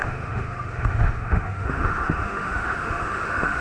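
Quad bike (ATV) engine running steadily while the machine is stuck nose-down in a muddy water-filled rut, with a few short knocks about half a second in.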